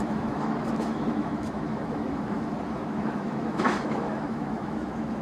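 Steady low background rumble with a faint hum, and one short sharp knock about three and a half seconds in.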